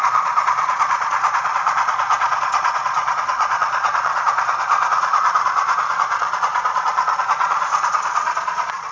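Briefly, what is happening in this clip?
Steam locomotive running sound from a Soundtraxx Tsunami2 sound decoder, played through the small speaker of an HO scale 2-8-2 Mikado model as it pulls a train.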